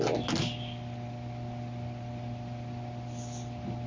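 A toy's card-and-plastic blister package rustling and crinkling as it is handled, in a few short bursts during the first second. After that, quiet room tone with a faint steady hum.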